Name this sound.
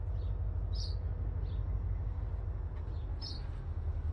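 freight train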